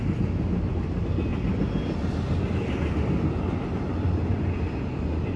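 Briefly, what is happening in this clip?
Freight cars of a CSX mixed freight train rolling past: a steady rumble of steel wheels on the rails with some clickety-clack.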